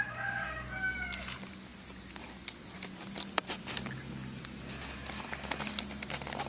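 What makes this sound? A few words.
rooster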